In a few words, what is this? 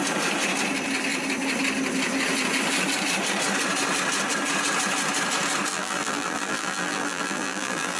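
pellet mill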